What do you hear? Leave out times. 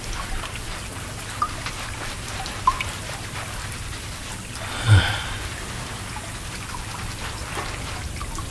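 Shower water running and spattering, with scattered drips and small ticks.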